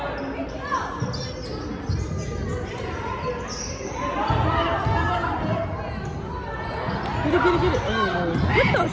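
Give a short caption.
Basketball bouncing on a hardwood gym floor during play.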